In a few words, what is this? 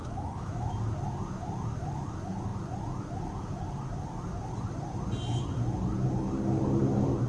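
ambulance siren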